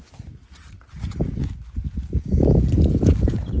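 Low, irregular rumbling and thudding: wind buffeting the microphone mixed with footsteps on grass. It is nearly quiet for the first second, then picks up and carries on.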